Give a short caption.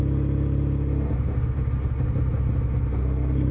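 Kawasaki W650's air-cooled parallel-twin engine running under way through a POSH W1 aftermarket full exhaust, its pitch stepping down and climbing back up several times as the engine speed changes.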